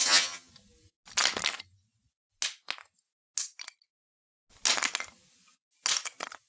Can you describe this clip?
Sound effects > Objects / House appliances
Wood chips falling
Some wood chips being thrown on the ground and moved around